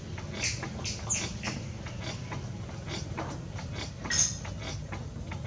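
Potter's wheel spinning with a steady low rumble, while wet clay under the potter's fingers gives irregular small squeaks and clicks, the loudest about four and a half seconds in.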